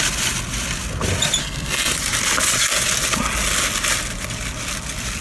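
Clear plastic wrapping being handled and crinkled, loudest with a few sharp crackles about two and a half seconds in, then quieter rustling.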